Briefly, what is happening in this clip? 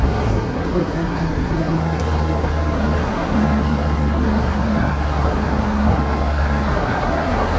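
City street traffic: a steady rush of passing vehicles.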